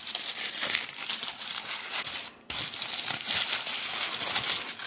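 Small Happy Meal mystery-toy packaging being opened by hand: continuous rustling made of many small crackles, with a brief break about two seconds in.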